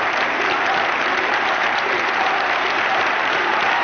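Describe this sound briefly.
A large crowd applauding steadily without a break, with voices calling out over the clapping.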